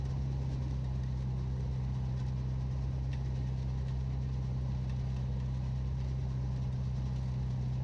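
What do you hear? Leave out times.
Farm harvesting machinery engines running at a steady speed, heard as a loud, even hum.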